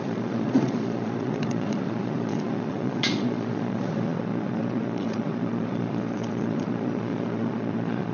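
Chopsticks breaking into a crisp breaded fried mahi-mahi fillet: scattered crackles and clicks of the crust, the loudest a sharp crack about three seconds in, over a steady low room hum.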